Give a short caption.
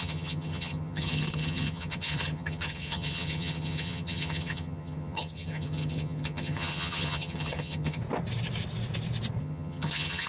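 Dried bottle gourd shaken upside down, its loose seeds and dried pulp rattling inside the hard shell and dropping into a stainless steel bowl in scattered clicks.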